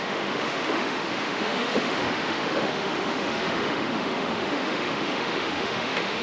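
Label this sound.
surf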